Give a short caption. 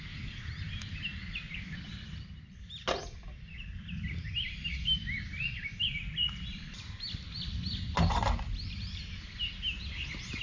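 Small birds chirping and singing over a low, steady background rumble.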